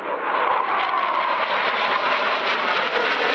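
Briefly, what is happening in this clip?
Jet engines of an RAF Panavia Tornado passing overhead.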